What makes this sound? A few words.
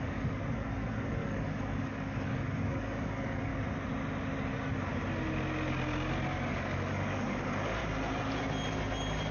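garbage truck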